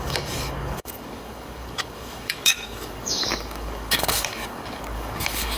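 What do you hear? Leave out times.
Kitchen knife chopping green pepper and tomato on a cutting board.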